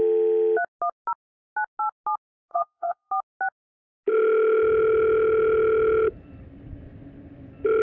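Telephone dial tone that stops under a second in, then ten touch-tone keypad beeps dialling a number, then the ringing tone of the call: one long ring and a shorter second one, with a faint line hiss between them.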